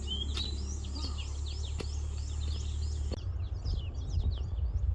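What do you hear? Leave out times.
Many small birds chirping, with short quick calls overlapping continuously over a steady low rumble.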